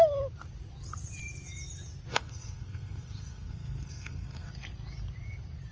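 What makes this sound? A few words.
animal call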